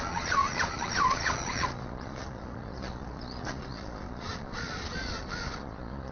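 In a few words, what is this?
ornithopter motor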